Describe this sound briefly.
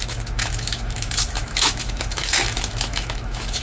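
Foil wrapper of a Panini Prizm football card pack crinkling and ripping in the hands as it is torn open.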